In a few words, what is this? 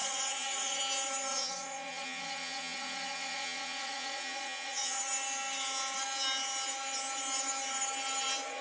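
table saw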